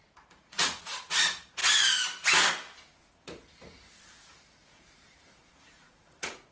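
Cordless drill driving screws into timber: about five short runs of the motor in quick succession, the longest run dropping in pitch as the screw bites and seats. A few light knocks follow, then one sharp wooden knock near the end.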